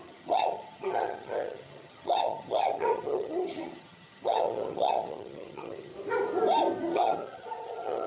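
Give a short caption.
Dogs barking in a shelter kennel, in repeated bouts of rapid barks with brief lulls between them, mixed with some whining calls.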